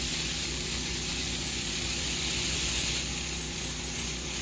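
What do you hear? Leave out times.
Handheld 1500 W fiber laser welder laying a wire-fed bead on a steel corner joint.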